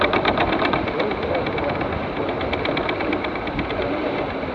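Steady rush of wind and water noise as a J/111 sailboat sails along, heard on a deck-mounted camera's microphone.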